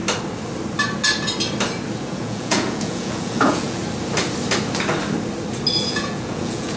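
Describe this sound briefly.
Fork and plates clinking and scraping on a table: scattered light clicks.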